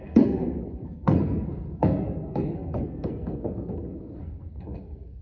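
Tennis ball bouncing on a hardwood gym floor, its bounces coming quicker and softer until it settles, each with a short echo in the hall. A louder knock comes right at the end.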